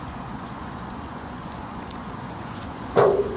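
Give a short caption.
Water pouring steadily onto freshly sown soil to water in the seeds.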